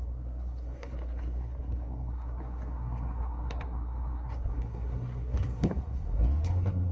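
Car engine and road rumble heard from inside the cabin: a steady low idle, then the engine note rises and grows louder about six and a half seconds in as the car pulls away from a green light.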